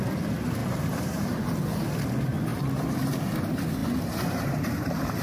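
Steady wind rumble on the microphone over the wash and splashing of shallow sea water around swimmers.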